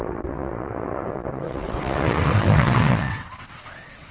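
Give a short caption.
F-16 fighter jet's engine noise as it climbs away after take-off.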